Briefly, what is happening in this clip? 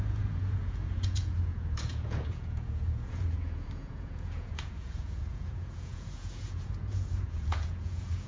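Paperboard handling: a few sharp clicks and taps as a glued panel is set and pressed by hand against a paperboard box, over a steady low hum.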